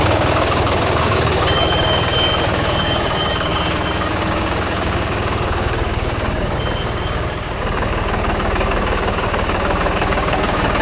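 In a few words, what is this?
tractor engine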